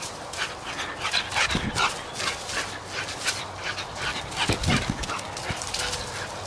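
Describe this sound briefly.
Boxer dog running hard on grass: a quick, irregular patter and scuffing of feet, with a few dull thumps.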